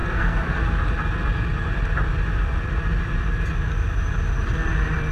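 Onboard sound of a Pro Truck stock car running around a short oval at an even pace: a loud, steady engine and rumble with no revving up or down and no sudden events.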